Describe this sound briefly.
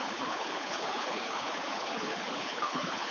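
Steady rush of flowing water, even in level throughout.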